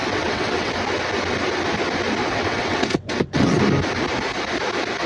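Spirit box radio scanner sweeping the band, giving steady static hiss. The hiss cuts out twice in quick succession a little past halfway, and a brief faint radio fragment follows.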